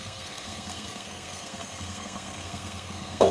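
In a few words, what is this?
frying food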